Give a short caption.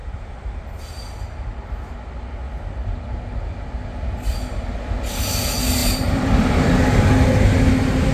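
Electric locomotive EA 819 sounds two short horn blasts.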